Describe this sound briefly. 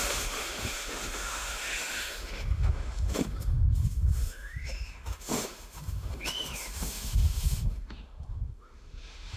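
Steel trowel scraping and smoothing wet concrete on a cast slab, in a long run of short scraping strokes.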